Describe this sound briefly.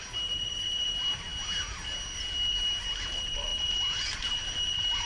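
RC rock crawler's electric motor and speed controller giving a steady high-pitched whine as the truck creeps up a wooden ramp, cutting out briefly a few times as the throttle eases.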